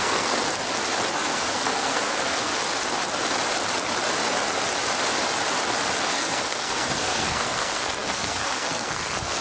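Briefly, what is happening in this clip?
Steady heavy rain falling on a wet, water-covered surface: a dense, even hiss of drops.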